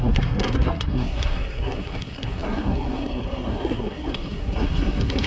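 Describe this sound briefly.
Downhill mountain bike rolling fast down a dirt trail: tyres running over dirt and loose stones, with the bike clattering and clicking over bumps and wind rushing on the microphone.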